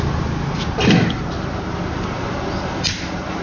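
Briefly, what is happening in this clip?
Thin parotta dough being stretched, flapped and slapped onto an oiled stone counter: a few sharp wet slaps.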